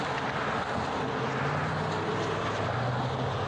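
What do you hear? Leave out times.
Motor vehicles driving past on a road: a steady roar of traffic and road noise.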